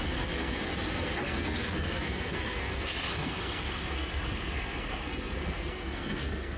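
Vintage railway passenger carriages rolling past on the rails: a steady rumble of steel wheels with a sharp click about one and a half seconds in, a brief high hiss about three seconds in, and faint wheel squeal, easing slowly as the train draws away.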